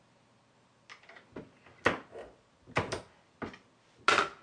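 Hands working a turret reloading press, giving a string of irregular metal clicks and knocks, about eight, with the loudest knock near the end.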